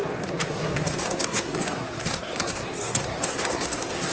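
Poker chips clicking as players handle their stacks at the table: soft, irregular clicks several times a second over a low room hum.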